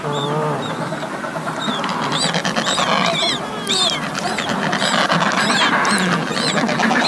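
Adélie penguin chicks peeping: many short, high calls in quick succession, with a few lower calls from the colony now and then. These are hungry newly hatched chicks begging to be fed.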